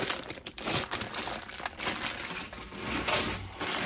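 A clear plastic bag holding small die-cast toy cars, crinkling and rustling irregularly as it is handled and turned over.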